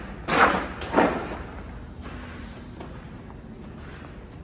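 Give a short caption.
Footsteps scuffing on a gritty concrete floor in a large, echoing room.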